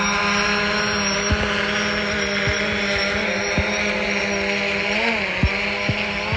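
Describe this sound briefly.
DJI Phantom 4 Pro quadcopter's propellers whining steadily in flight as it hovers and manoeuvres.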